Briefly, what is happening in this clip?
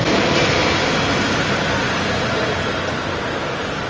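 Steady rumble of motorbike street traffic.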